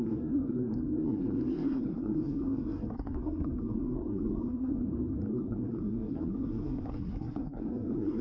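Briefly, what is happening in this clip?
Steady rumble of wind buffeting the microphone while riding a bicycle, mixed with road and traffic noise.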